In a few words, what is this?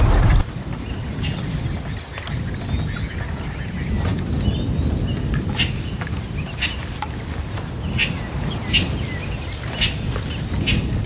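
birds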